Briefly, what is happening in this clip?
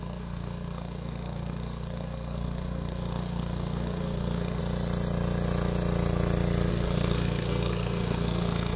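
A 7 hp mini power tiller's small engine running steadily under load as its tines churn the soil, with a rattling edge.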